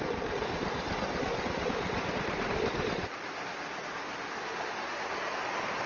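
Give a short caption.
LEGO 9V electric toy trains running on plastic track close by: a steady electric motor whine with the wheels rattling over the rails.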